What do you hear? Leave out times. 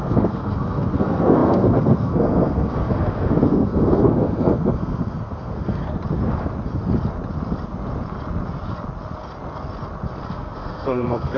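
Wind buffeting the microphone and tyre rumble from an electric bicycle riding over a cracked concrete sidewalk, with irregular knocks as the wheels cross cracks and slab joints.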